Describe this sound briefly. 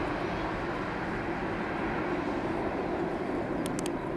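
Airbus A330-300 twin-engine jet airliner climbing out after takeoff: a steady, rumbling jet engine noise that slowly fades as the plane flies away.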